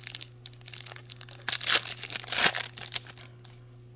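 Trading-card pack wrapper being torn open by hand, crinkling, with two louder rips near the middle before it quiets down.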